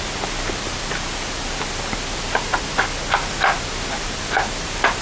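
A slim optical drive being slid and worked into a slim USB enclosure: a few light, irregular clicks and taps of the drive's casing against the enclosure, the first the sharpest.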